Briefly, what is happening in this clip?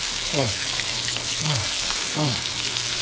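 Battered catfish nuggets shallow-frying in hot oil in a skillet: a steady sizzle with small pops, over a low steady hum.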